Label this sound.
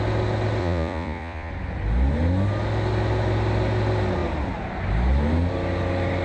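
skid steer engine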